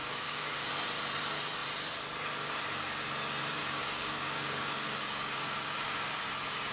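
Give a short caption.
CNC plasma torch cutting steel plate.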